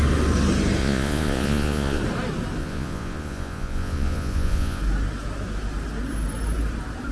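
City road traffic: cars and buses running past on the street alongside, a steady low engine and tyre rumble, loudest as a vehicle goes by near the start.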